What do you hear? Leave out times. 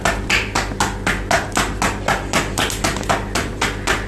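Paratha dough being slapped back and forth between the palms to flatten it by hand.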